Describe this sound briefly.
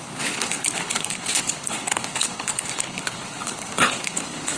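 Elkhound biting and chewing mouthfuls of snow, irregular crisp crunches.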